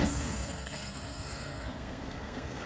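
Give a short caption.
Freight locomotive horn on a GE C44-9W sounding a chord.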